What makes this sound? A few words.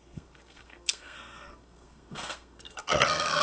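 burp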